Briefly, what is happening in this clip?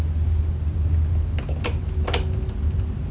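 Sparse, irregular small clicks and taps of a screwdriver and stiff wire ends working a thermostat's screw terminal block as cables are fastened in, over a low steady rumble.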